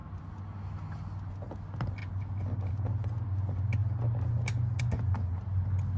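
Plastic push-pin retainer clips clicking sharply a few times as they are thumbed into a plastic engine-bay cover, over the steady low hum of an idling engine.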